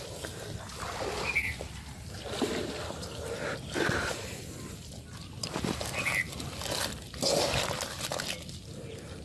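A basin of small, freshly caught fish being stirred by hand: irregular wet splashing, sloshing and slapping, with scattered sharp clicks.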